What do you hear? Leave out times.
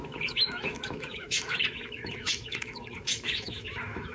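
Budgerigars chirping and chattering in quick, irregular short calls.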